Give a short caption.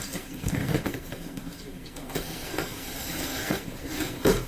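A delivered parcel being opened by hand: faint scattered scraping, rustling and small clicks of packaging being handled.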